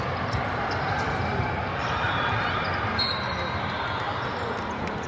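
Volleyball hall din: many voices mixed with scattered sharp smacks of balls being hit and bouncing on the courts. A short whistle blast sounds about three seconds in.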